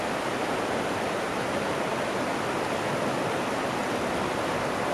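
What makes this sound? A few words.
river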